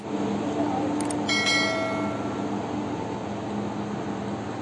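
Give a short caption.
Steady hum and noise of a large ship's machinery, heard on the open deck.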